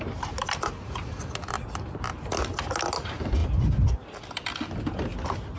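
Plastic electrical connectors being unclipped and pulled off a 2010 Dodge Avenger SXT's ignition coils: a series of sharp small clicks and snaps, the loudest about two and a half seconds in, with a short low thump of handling about three and a half seconds in.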